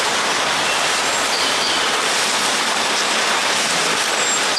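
Outdoor ambience: a steady even hiss with a few faint, short bird chirps, one near the end.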